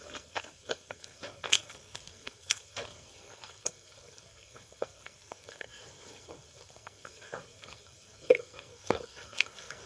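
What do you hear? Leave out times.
Close-up eating sounds of a person chewing food she eats by hand, with irregular sharp wet clicks from the mouth.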